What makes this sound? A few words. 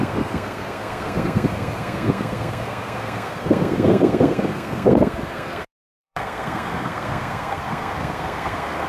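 siren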